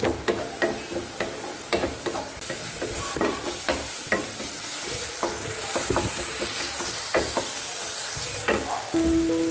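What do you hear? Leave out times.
Wooden spatula stirring and scraping ground onion and green chilli frying in oil in a nonstick pan.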